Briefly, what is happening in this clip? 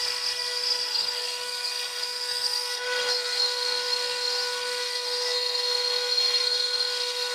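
Makita trim router spindle of a CNC router running at high speed with a steady whine as it carves a relief pattern into MDF board.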